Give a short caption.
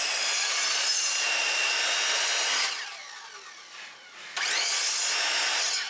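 AEG electric mitre saw (drop saw) cutting through a thick treated-pine sleeper.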